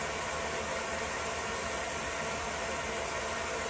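Steady rushing, hiss-like air noise with a low hum underneath, unbroken throughout.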